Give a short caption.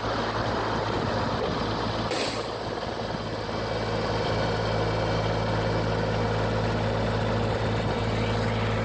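Iseki SXG324 lawn tractor engine running steadily while the hydraulic lift of its SBC650 high-tip grass collector raises the collector and brings it back down.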